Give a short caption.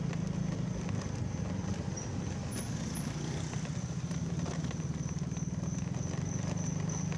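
Small motorcycle engine running steadily under broad wind and road noise, recorded while riding.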